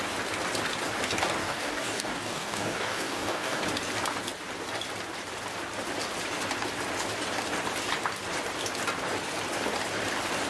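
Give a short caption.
Steady rain falling onto concrete and an old rusty metal gate, an even hiss with many individual drop hits ticking through it.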